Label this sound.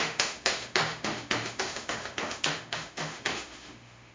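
plastic bag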